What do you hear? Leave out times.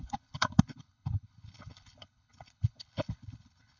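Small metal paint tin being pried open and handled.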